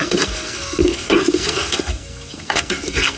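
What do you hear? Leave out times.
Pieces of fish sizzling as they go into hot oil and kroeung paste in a metal pot, with a metal ladle scraping and clinking against the pot as it stirs them.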